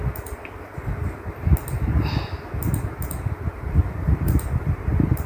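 Scattered sharp clicks of a computer mouse and keyboard, about eight in all and irregularly spaced, over low dull thumping.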